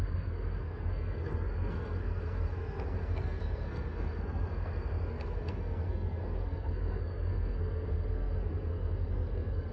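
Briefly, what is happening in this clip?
Diesel freight locomotive running with a steady low rumble as it moves slowly forward, growing a little louder as it comes closer.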